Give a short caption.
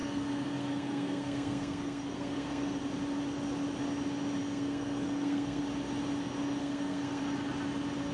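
Fire apparatus diesel engines running steadily at the fireground, a constant droning hum.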